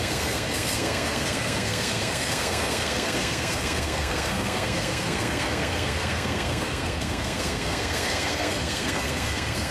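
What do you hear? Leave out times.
Intermodal freight train's flatcars, loaded with highway trailers, rolling past at speed: a steady, loud rumble of steel wheels on the rails.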